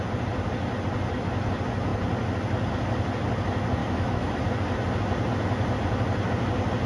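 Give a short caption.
Semi truck's engine idling steadily, a constant low hum with an even rushing noise over it.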